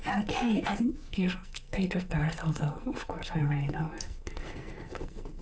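A woman's soft, half-whispered voice murmuring and speaking quietly in short phrases.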